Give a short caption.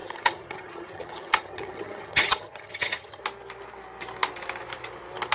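Children's electric fishing-game toy running.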